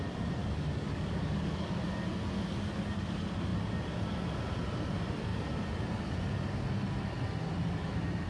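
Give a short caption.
A Terex RH170 hydraulic front shovel and a Terex TR100 haul truck running steadily together while the shovel loads the truck.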